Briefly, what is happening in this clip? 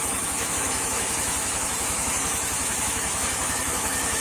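Sawmill band saw running steadily while a log is fed lengthwise through the blade: a constant machine drone with a high hiss over it and a few light knocks.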